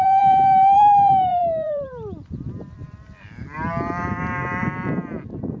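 Cattle mooing: one long, high call held steady, then falling away, and about a second later a second, hoarser moo lasting about two seconds.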